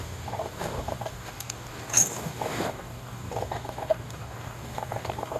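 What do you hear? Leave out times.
Kittens scrambling and shuffling on loose gravel around their nursing mother cat, in several short bursts of rapid scratching.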